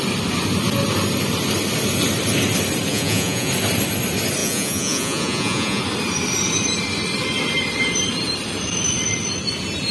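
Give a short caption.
Rail tank wagons rolling past during a shunting move, with a steady rumble of wheels on the track.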